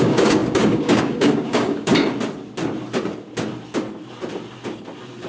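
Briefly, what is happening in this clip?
GE GTW680BSJWS high-efficiency top-load washer running with an off-balance load.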